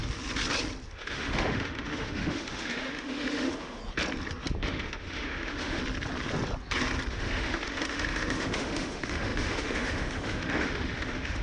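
Mountain bike ridden down a dirt trail: a steady rumble and hiss of wind on the microphone and tyres on the ground, with a few sharp knocks from the bike over rough ground.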